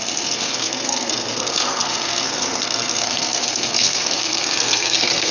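Kitchen faucet running a steady stream of water into a stainless steel sink, a little louder from about two-thirds of the way in.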